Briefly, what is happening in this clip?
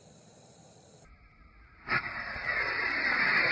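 Diwali sky rocket fireworks: two sharp pops as the rocket in flight bursts.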